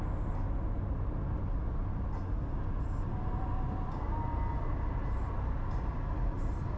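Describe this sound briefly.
Steady road and engine noise inside a car cruising at about 80 km/h on a highway, loudest at the low end, with a few faint short whines.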